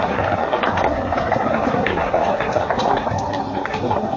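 Thick mixed-lentil dal (panchmel dal) simmering on a low flame, bubbling steadily with many small pops and blips as the lentils cook soft.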